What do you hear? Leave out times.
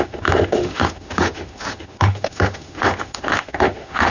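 Close-miked chewing and crunching of water-soaked chalk, a dense irregular run of crisp crackles mixed with wet, pasty mouth sounds.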